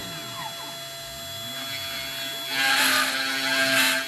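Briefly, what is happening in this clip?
Eleksmill desktop CNC mill cutting particle board. The spindle motor runs with a steady whine while the stepper motors rise and fall in pitch as the axes move.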